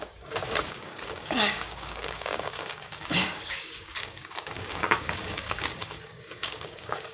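Plastic potting-soil bag rustling and crinkling in irregular bursts as handfuls of peat soil are scooped out of it.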